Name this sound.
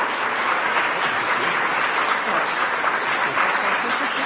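applause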